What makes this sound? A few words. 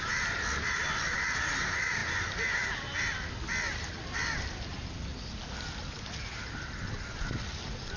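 crow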